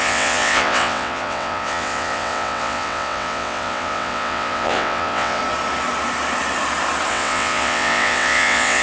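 VacuHand Pro Crane vacuum tube lifter running, a steady rushing hiss of suction air with a faint steady whine. A short thud comes about halfway through, as a 55-pound bag is set down, and the hiss swells near the end as the suction foot is lowered onto the next bag.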